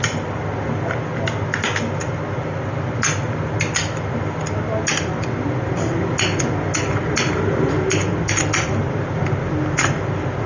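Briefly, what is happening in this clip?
Irregular light clicks and taps, about twenty spaced unevenly.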